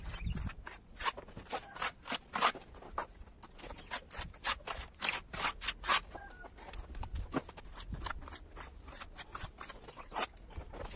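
A fast, irregular run of short scrapes and clicks, as of a hard object rubbing or scraping against a rough surface.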